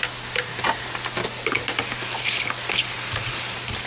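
Light, irregular clicks and taps of a plastic bottle and its screw cap being handled and screwed shut.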